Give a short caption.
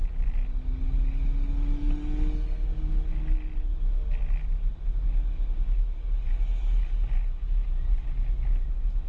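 Audi S4 driven hard on a race track, heard from inside the cabin: a heavy low rumble of road and wind noise with the engine note rising and dropping at intervals as the car accelerates and lifts.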